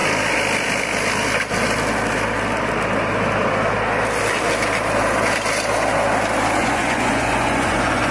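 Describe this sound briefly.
Baroness LM320AF four-wheel-drive ride-on mower's engine running steadily while its front cutter deck mows through tall grass.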